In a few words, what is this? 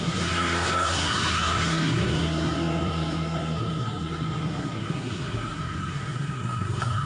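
vehicle engine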